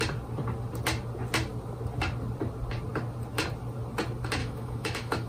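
Irregular small clicks and crackles of hands peeling black protective tape off the wire connectors at the scooter's stem, about a dozen over a few seconds, over a faint steady low hum.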